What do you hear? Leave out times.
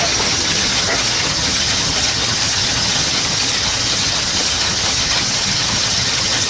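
LEGO pneumatic V8 engine running on compressed air: a steady hiss of air exhausting through its valves.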